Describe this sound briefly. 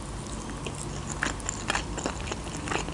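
Close-miked chewing of a piece of chicken, quiet, with a few faint mouth clicks scattered through.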